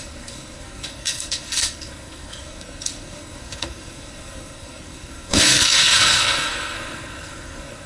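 A few light clicks of handling, then a single loud rifle shot about five and a half seconds in, its report echoing and dying away over about two seconds.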